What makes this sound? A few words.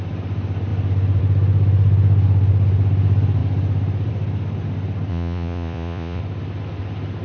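motor hum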